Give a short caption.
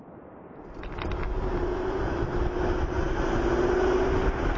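Mercedes G-Class 4x4 driving on a gravel track, heard from a bonnet-mounted camera.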